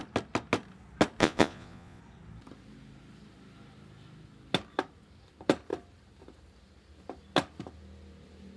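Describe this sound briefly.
Hand tools striking and clinking on metal engine parts: scattered sharp metallic taps.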